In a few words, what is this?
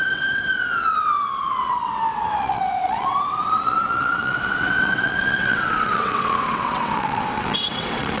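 police siren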